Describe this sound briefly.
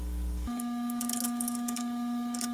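Computer keyboard typing.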